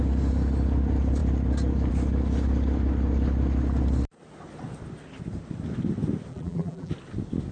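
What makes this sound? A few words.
motor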